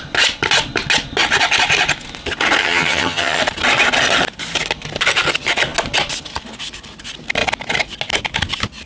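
Utility knife blade scraping along the edge of green card stock in runs of quick, rasping strokes, fraying the edge; the strokes go lighter for a couple of seconds late on.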